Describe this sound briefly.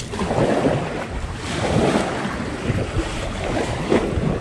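Wind buffeting the microphone in uneven gusts, with a few brief knocks and rustles.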